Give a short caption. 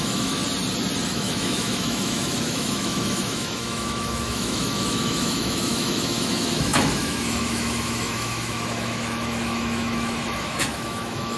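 Scrap-metal baler's hydraulic pump and motor running with a steady hum.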